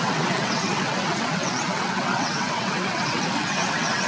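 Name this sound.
ambient noise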